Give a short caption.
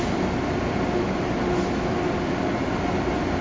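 Steady, loud drone of textile mill machinery, with a constant hum at two pitches.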